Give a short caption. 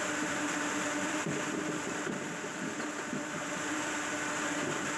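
Ring spinning frames in a spinning mill running with a steady, loud machine din and a constant hum. Occasional light knocks come as full yarn cops are pulled off the spindles and tossed into a plastic crate.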